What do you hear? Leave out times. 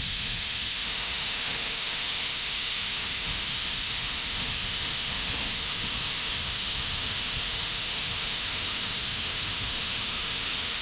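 Handheld plasma cutter cutting through steel plate.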